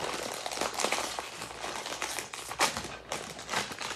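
Crinkly plastic bag of chips rustling and crinkling as it is handled, with many quick sharp crackles.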